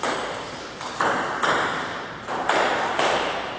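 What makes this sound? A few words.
table tennis ball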